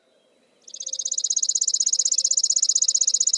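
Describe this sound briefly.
Chipping sparrow singing.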